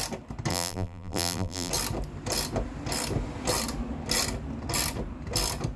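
Socket ratchet wrench clicking in steady strokes, about two a second, cranking the 21 mm screw of a tire bead breaker to force the bead off the rim.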